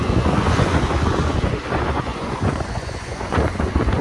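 Wind buffeting the microphone of a rider on a moving two-wheeler, with the engine and road noise running underneath.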